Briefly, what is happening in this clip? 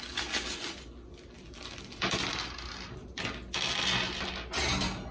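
Small metal screws and fittings for a dish rack jingling in cupped hands and clinking as they are tipped onto a tabletop: a few sharp clatters.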